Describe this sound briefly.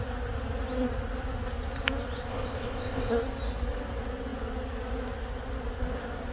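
Honeybees humming from an opened hive full of bees, a steady buzz with a low drone. A few sharp clicks come through over a low rumble.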